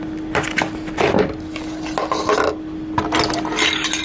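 Knocks and clicks of a hot chocolate tin and kitchen things handled on a wooden table, the loudest about a second in, then rustling and scraping with small clicks near the end. A faint steady hum underneath.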